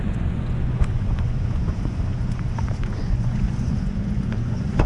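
Wind buffeting the camera microphone, with a low steady hum underneath and a sharp click near the end.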